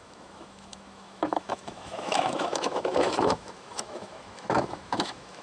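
Cardboard packaging being handled: quiet at first, then a sharp knock about a second in, a couple of seconds of rustling and scraping, and two more knocks near the end.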